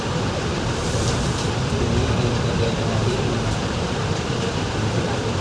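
Steady low background rumble, even throughout, with a few faint light scratchy sounds about half a second in and near the end.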